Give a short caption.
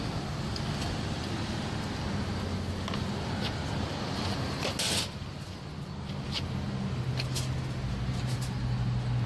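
A motor vehicle engine running steadily close by.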